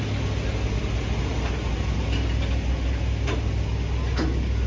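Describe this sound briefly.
A heavy MAN tractor unit's diesel engine running low and steady while hauling a railway carriage on a lowboy trailer.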